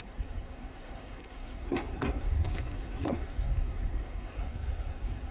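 Honeybees buzzing around an open hive, with several sharp clicks and knocks as the hive boxes and frames are worked with a metal hive tool.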